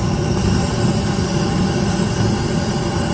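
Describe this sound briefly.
A handheld butane torch on a gas canister burns with a steady rushing hiss as its flame is held on firewood.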